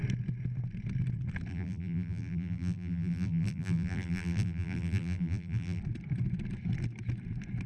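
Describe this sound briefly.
Mountain bike rolling over a dirt woodland trail: a steady low rumble of tyres and wind buffeting the microphone.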